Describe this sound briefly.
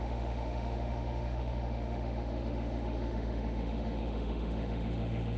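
Chevrolet Corvette C7 ZR1's supercharged 6.2-litre LT5 V8 cold-starting with its exhaust in Track mode: a brief crank.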